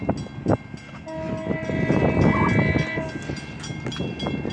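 Horn of an approaching vintage trolley car sounding once for about two seconds, a steady chord of several notes, after a few sharp knocks in the first second.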